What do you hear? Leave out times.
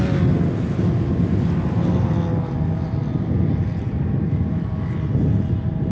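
A pack of Austin Mini race cars accelerating hard together, several engine notes overlapping. Each one revs up, drops back as it changes gear, and climbs again.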